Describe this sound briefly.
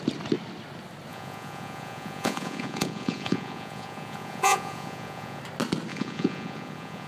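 Aerial fireworks shells bursting overhead.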